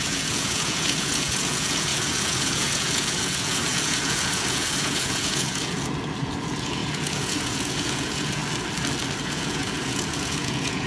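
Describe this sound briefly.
Red-hot leaf-spring steel axe head quenched edge-first in preheated oil: a steady loud hissing sizzle as the oil boils against the steel and flares into flame.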